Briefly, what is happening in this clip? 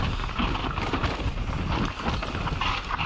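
Mountain bike running fast down a rough dirt trail: continuous rattling and knocking of the bike over roots and rocks with tyres on dirt, and wind rumbling on the rider-mounted microphone.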